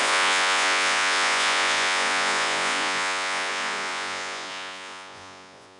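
Audience applauding, dying away over the last two seconds or so.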